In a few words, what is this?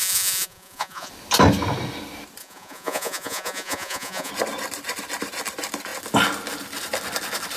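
shaving brush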